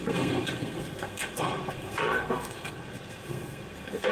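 A string of sharp metallic clanks and knocks, some ringing briefly. The loudest come about two seconds in and near the end.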